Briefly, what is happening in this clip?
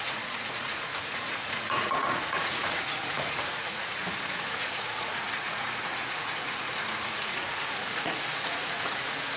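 Pork and vegetables sizzling steadily in a frying pan.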